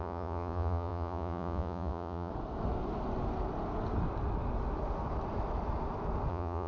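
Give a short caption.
Steady motor vehicle engine drone mixed with road noise, its pitch wavering slightly.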